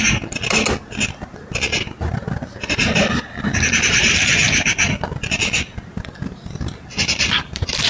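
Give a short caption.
Domestic cat crunching and chewing dry kibble, in runs of rapid rasping crunches broken by short pauses, with a few sharp clicks.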